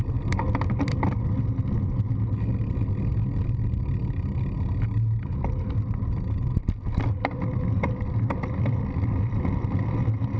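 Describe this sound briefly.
Steady low rumble of wind buffeting and road vibration picked up by a handlebar-mounted GoPro on a moving bicycle, with scattered rattling clicks from bumps in the surface.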